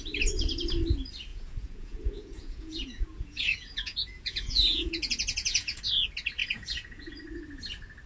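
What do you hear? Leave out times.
Caged finches, a European goldfinch and a common linnet, singing: a long run of quick twittering phrases broken by short pauses.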